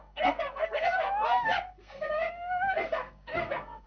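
Character voices making wordless vocal sounds, loud drawn-out cries that slide up and down in pitch, with no clear words.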